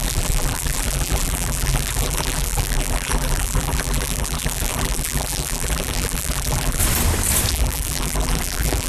Montreal: Loyola Campus to Parc Loyola - Loyola Campus to Parc Loyola
equipment used: M-Audio Microtrack II
EAMT 399/E - class soundwalk